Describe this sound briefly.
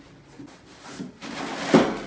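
Cardboard box being handled and opened.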